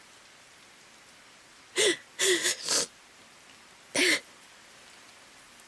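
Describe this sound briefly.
A woman crying quietly.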